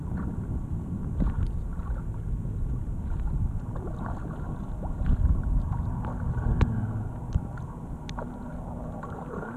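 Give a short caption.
Kayak being paddled across open water, with wind rumbling on the head-mounted camera's microphone and the paddle splashing and dripping in small clicks.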